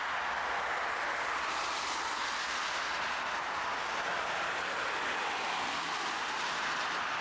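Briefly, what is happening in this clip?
Swiss Airbus A320-family twin-jet airliner taking off: both engines at takeoff thrust through the roll, rotation and climb-away, a loud, steady rush of jet noise.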